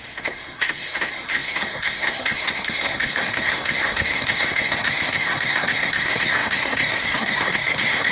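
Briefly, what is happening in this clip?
American Model Quarter Horse single-cylinder horizontal steam engine running on compressed air.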